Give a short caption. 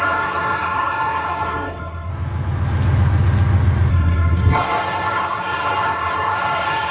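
Diesel freight locomotive sounding its horn in a series of long blasts, about seven.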